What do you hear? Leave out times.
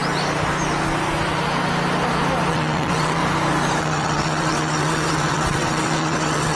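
Steady low engine hum running throughout.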